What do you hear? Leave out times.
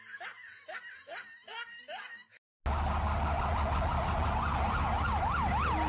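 A person laughing in short rising bursts.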